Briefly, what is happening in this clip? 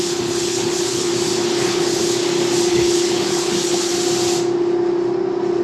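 Gravity-feed air spray gun spraying paint onto a CNC-cut MDF panel: a steady loud hiss of atomising air.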